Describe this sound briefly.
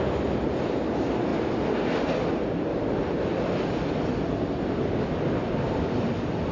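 SEPTA Market-Frankford Line subway trains running through an underground station with continuous loud train noise. One train moves off past the platform and another comes in along the same track.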